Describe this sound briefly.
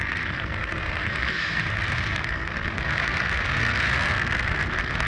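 KTM 530 EXC-R single-cylinder four-stroke enduro engine pulling the bike at speed on a dirt road, mixed with heavy wind rush on the microphone and tyre noise.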